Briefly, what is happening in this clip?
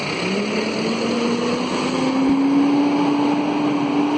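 Scania K230UB city bus with its DC9 diesel pulling away from a stop. The engine runs with a whining howl from its radiator fan.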